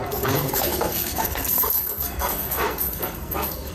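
A Rottweiler giving a few short whimpers and yelps, the first and loudest about half a second in.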